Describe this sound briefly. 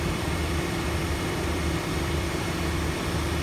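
A large engine running steadily, with a low hum that pulses regularly.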